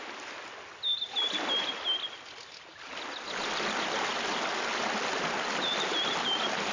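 Running-water ambience of a stream, louder and steady from about three and a half seconds in, with a small bird giving a quick run of short high chirps and then a shorter run about five and a half seconds in.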